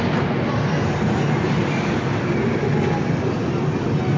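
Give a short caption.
Indian Railways 3rd AC coach running on the track just after the train pulls away from a halt: a steady rumble from the moving train.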